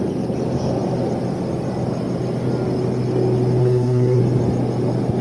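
Distant Fokker 100 jet with Rolls-Royce Tay turbofans, rolling slowly on the ground with its engines at low power: a steady rumble with a low hum that swells a little in the middle. Insects chirp faintly throughout.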